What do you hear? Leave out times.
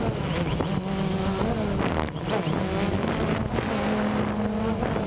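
DJI Phantom quadcopter's motors and propellers whining in flight, heard close up from its onboard camera, the pitch rising and falling as the motors change speed.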